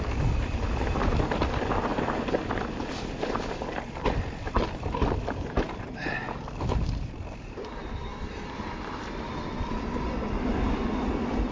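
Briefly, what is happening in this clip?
Continuous rumble and rattle of an electric mountain bike (Cube Stereo Hybrid 160) rolling fast over a rough dirt trail, with many small sharp clicks from the bike jolting over bumps.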